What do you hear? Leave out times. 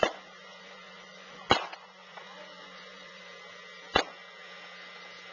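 "All Tricked Out" consumer aerial firework firing a long series of shots.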